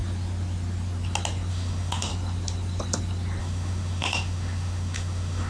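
A handful of scattered clicks from a computer mouse and keyboard as commands are picked and typed, over a steady low hum.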